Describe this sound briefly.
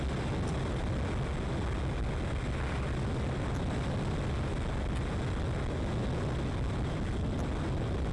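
Loud, steady wind rush on the microphone of a vehicle-mounted camera moving at speed through traffic, over a constant low drone.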